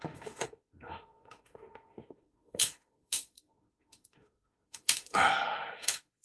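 Clicks and knocks of a corroded old capacitor being worked loose and twisted out of its mounting, with a louder scraping noise about five seconds in that lasts most of a second.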